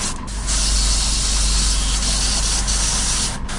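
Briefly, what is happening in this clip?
Gravity-feed airbrush spraying paint: a steady hiss of air that cuts out and comes back many times as the trigger is let go and pressed again, with a steady low hum underneath.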